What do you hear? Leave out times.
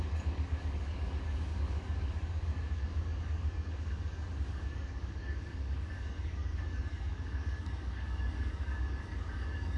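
Railcars rolling past with a steady deep rumble.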